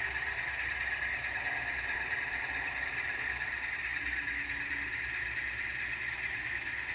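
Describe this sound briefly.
ESU LokSound decoder in an N scale model locomotive playing an Alco diesel engine sound through its small speaker, running steadily as the train pulls freight cars.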